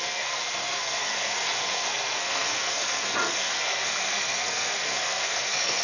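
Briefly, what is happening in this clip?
Shop vacuum hooked to the dust port of an Evolution R255 SMS sliding mitre saw, running with a loud steady hiss, with a few light clicks from the saw being handled.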